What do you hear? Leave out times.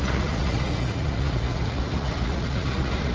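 Blue Bird Wanderlodge motorhome under way, heard from the driver's seat in the cab: a steady low engine rumble mixed with road noise.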